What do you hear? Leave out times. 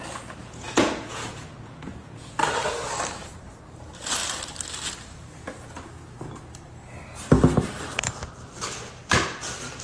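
Irregular knocks, taps and rustling scrapes of a phone being handled close to its microphone, with a few louder bumps, over a faint steady low hum.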